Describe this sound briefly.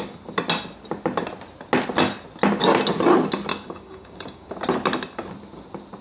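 Irregular metallic clicks, clinks and knocks of a multi-tool and a small aluminium drill-press vise being handled, the blade being set upright between the vise jaws.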